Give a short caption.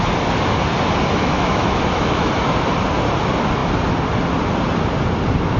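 Ocean surf breaking: a steady rushing noise with a low rumble and no distinct separate crashes.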